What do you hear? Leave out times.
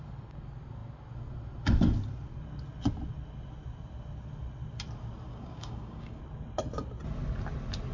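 Clatter of cookware and tableware over a low steady rumble.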